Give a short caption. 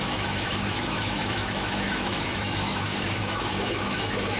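Aquarium water bubbling and running steadily from the tank's aeration and filter, over a steady low hum from the pump.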